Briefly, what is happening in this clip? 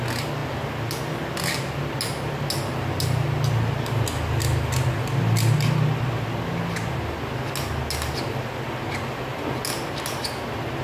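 Black marker pen drawing on paper.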